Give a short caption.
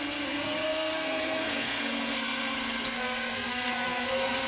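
Loud dramatic film score: a dense cluster of sustained, slowly sliding clashing tones under a fast pulsing hiss.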